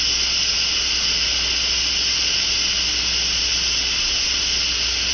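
Instant Pot electric pressure cooker letting off pressure through its steam release valve: a steady high hiss of venting steam that does not change.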